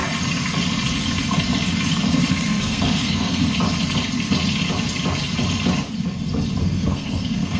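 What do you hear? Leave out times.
Fish deep-frying in a pan of hot oil: a steady sizzle and crackle of bubbling oil.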